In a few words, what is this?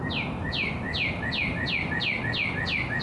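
cardinal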